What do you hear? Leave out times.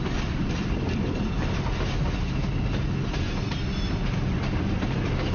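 Passenger train running along the track: a loud, steady rumble and rattle of the coaches' wheels on the rails.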